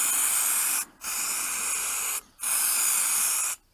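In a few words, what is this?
spray can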